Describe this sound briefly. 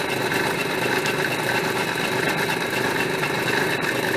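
Drill press motor and spindle running steadily, an even mechanical hum with several constant tones that hold their pitch throughout.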